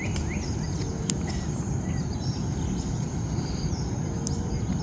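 Steady low rumble of ocean surf breaking on the beach. Above it are a few short falling bird chirps in the first couple of seconds and a thin, steady insect whine.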